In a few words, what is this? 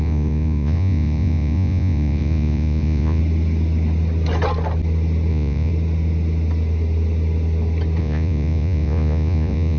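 excavator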